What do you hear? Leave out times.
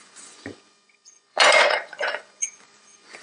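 Irregular metallic clinks and clatters of small brushless-motor parts as the old ball bearings are pressed out of the stator with a hand arbor press and the parts are handled on the bench.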